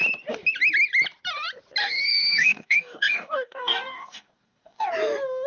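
Small dog barking and yapping in a string of short, high-pitched yaps, with one longer held yelp about one and a half seconds in. The dog is agitated by a plastic water bottle that frightens it.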